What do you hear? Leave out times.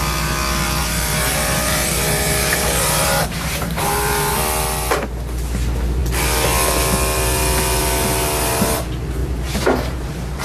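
Corded electric pet grooming clippers running with a steady buzz as they trim around a puppy's face, the sound shifting briefly now and then as the blade meets the hair.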